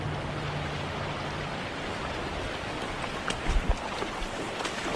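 Small creek running over rocks, a steady rushing, with a low hum of road traffic from a nearby highway that stops after a couple of seconds. From about three seconds in come sharp splashes and knocks as a hooked brown trout thrashes at the surface.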